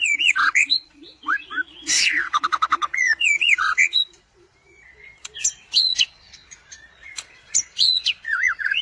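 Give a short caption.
White-rumped shama (murai batu) singing.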